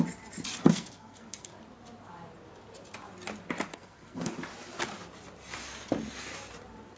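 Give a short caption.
Irregular knocks, clicks and light rattles from a CRT TV's main circuit board and plastic cabinet being handled and tilted.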